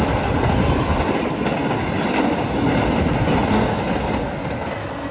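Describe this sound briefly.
Intermodal freight train's double-stack well cars and trailer-carrying cars passing at about 70 mph: a loud, steady rumble and rattle of steel wheels on rail, with occasional wheel clicks.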